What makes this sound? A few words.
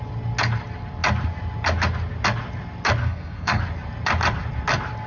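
percussion ensemble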